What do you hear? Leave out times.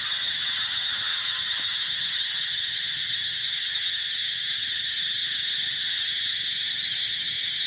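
Steady high-pitched drone of an insect chorus.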